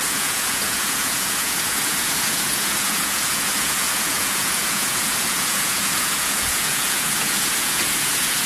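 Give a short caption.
Steady rain falling, an even hiss throughout.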